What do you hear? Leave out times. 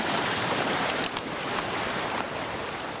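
Flash-flood debris flow, a front of mud, water and tangled wood pushing down a dry wash, making a loud steady rushing noise.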